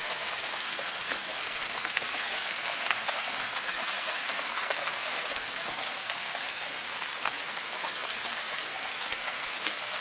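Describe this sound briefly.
Steady rush of fountain water spilling into a shallow pool, with small scattered splashes from a dog wading through the water.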